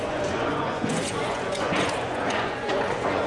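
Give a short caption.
Indistinct chatter of voices in a pool hall, with several sharp clicks of pool balls striking scattered through it.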